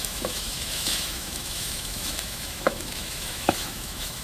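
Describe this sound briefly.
Fried rice sizzling in a hot pot while being stirred with a wooden spatula.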